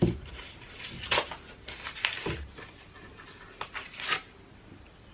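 Paper packaging rustling and crinkling as a vacuum-cleaner attachment is slid out of its wrapping: a few short, scattered crackles with soft handling knocks.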